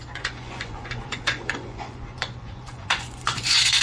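Plastic toy kitchen pieces being handled: a scattered series of light clicks and taps, growing denser near the end.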